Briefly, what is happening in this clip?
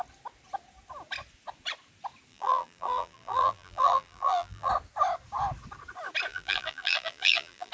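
Chukar partridges calling.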